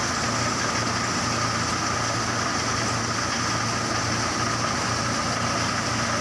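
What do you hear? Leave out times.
KING belt-driven thresher running steadily while threshing, powered by a tractor engine: a constant mechanical hum of engine, belts and drum with a steady high whine.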